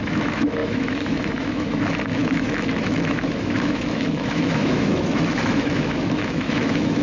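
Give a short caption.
Mountain bike rolling along a forest singletrack, heard from an onboard camera: a steady rush of wind and tyre noise, with a few sharp knocks as the bike goes over bumps.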